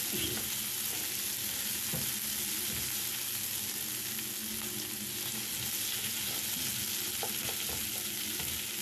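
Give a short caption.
Beef and sliced red onions sizzling steadily in oil in a non-stick frying pan, with a few scrapes and taps of a spatula as they are stirred. The onions are being cooked only until translucent, not browned.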